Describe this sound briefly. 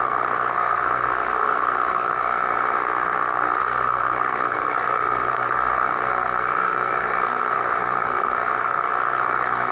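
Powered paraglider's engine and propeller running steadily at an even throttle, the pitch holding flat throughout.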